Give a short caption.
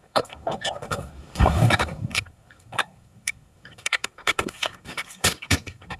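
Hammer knocking and prying at metal staples, nails and springs in a wooden sofa frame: irregular sharp clicks and knocks.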